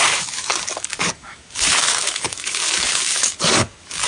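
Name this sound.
slime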